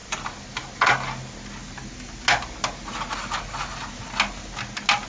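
Small screwdriver driving a chromed screw into a Fujitsu Siemens Amilo Pro V3515 laptop's plastic chassis: a few irregular sharp clicks and light ticks as the tip works in the screw head, the loudest about a second in and again near halfway.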